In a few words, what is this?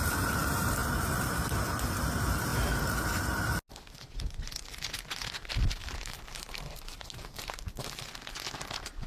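plastic packaging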